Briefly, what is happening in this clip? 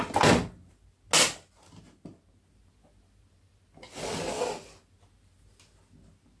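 Handling noise from a knife clamp being fitted onto a BESS edge-sharpness tester.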